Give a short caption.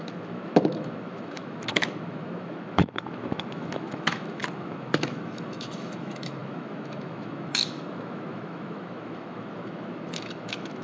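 Snap-off utility knife being taken apart and its blade handled.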